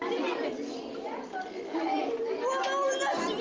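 A group of children chattering and talking over one another in a room, a few voices standing out more clearly near the end.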